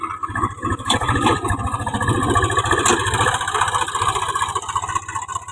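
Swaraj 735 tractor's diesel engine running steadily as it pulls a groundnut seed drill through tilled soil, with a couple of sharp clicks about a half and two and a half seconds in.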